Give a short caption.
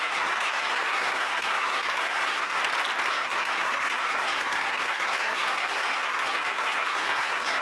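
Audience applause.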